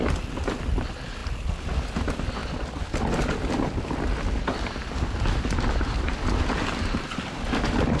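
Wind rumbling on the microphone of a mountain bike descending fast over a dirt trail, with frequent rattles and knocks from the bike over rough ground.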